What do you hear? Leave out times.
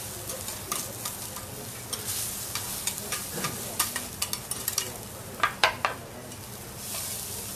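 Food frying and sizzling in a hot pan, with utensils clicking and scraping against it as it is stirred.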